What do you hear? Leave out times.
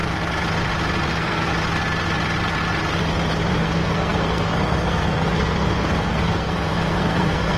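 Massey Ferguson tractor's diesel engine idling steadily.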